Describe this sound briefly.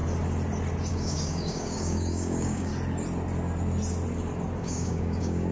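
Small birds chirping in high, quick notes.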